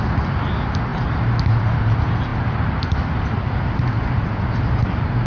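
A volleyball being struck during a rally: about five sharp thumps, each a second or so apart, over a steady low rumble.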